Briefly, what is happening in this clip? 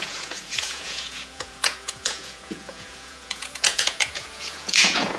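Scattered clicks and knocks of tools and small hardware being picked up and handled on a boat's dash.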